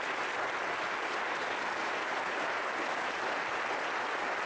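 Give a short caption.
An audience applauding, a long, steady round of clapping.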